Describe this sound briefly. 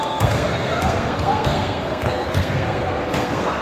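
Basketballs bouncing over and over on a hardwood gym floor, with short high squeaks scattered throughout, echoing in a large gym.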